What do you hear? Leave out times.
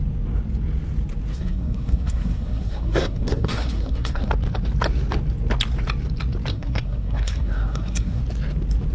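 A person biting and chewing crispy battered onion rings and a cheeseburger close to the microphone.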